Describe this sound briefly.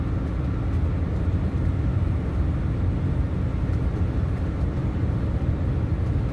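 Steady road and engine noise inside a car's cabin at motorway speed, a constant low rumble.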